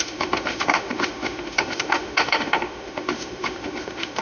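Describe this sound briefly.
Djungarian hamster scrabbling at its clear plastic cage.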